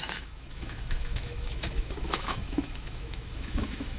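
Light clicks and clinks of handling as small pieces of cut aluminium bar stock are picked up and moved about on a workbench. A few scattered taps come in a small cluster a little past halfway.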